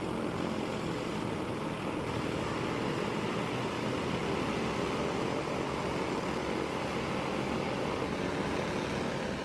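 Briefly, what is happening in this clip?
Twin radial piston engines of a North American B-25 Mitchell bomber running as it taxis, propellers turning, with voices in the background.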